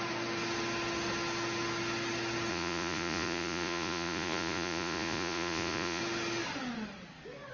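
Vacuum cleaner running with a steady, even whine, then switched off about two-thirds of the way through, its motor winding down in a falling pitch.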